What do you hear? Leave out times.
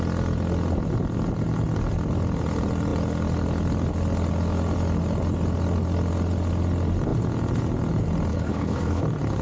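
Small motorcycle engine running while riding through city traffic, its note stepping up and down a few times with throttle and gear changes.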